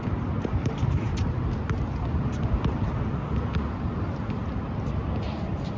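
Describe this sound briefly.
Basketball dribbled on an outdoor hard court.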